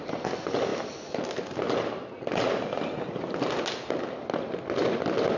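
Many fireworks going off at once all around: a dense, irregular run of overlapping bangs and pops over a constant crackling din.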